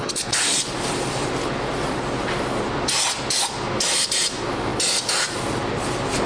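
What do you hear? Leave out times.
Air-powered undercoating spray gun hissing as it fogs Fluid Film rust-proofing oil.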